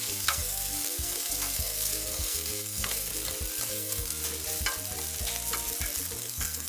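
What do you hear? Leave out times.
Fish cake strips and sliced onion sizzling in hot oil in a frying pan while being stir-fried with a spatula, with frequent scraping and tapping clicks against the pan.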